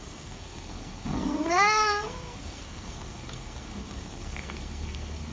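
A domestic tabby-and-white cat gives a single meow about a second in, rising in pitch and lasting about a second.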